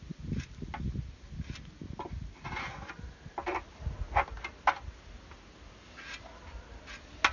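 Plastic spreader scraping and smearing body filler across a hard painted panel: soft scrapes with a few sharp clicks and taps, the sharpest about halfway through and again near the end, over an uneven low rumble.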